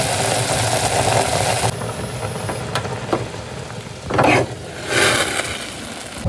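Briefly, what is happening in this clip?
A steel saucepan of instant noodles bubbling on a gas burner.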